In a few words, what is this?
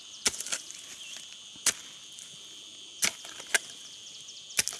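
insects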